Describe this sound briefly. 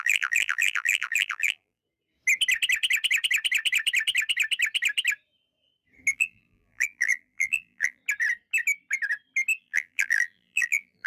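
Sooty-headed bulbul singing.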